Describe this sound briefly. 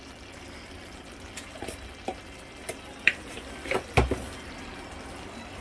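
Chicken tagine simmering faintly in a clay pot over a gas burner, a low steady hiss with a few scattered light pops and clicks.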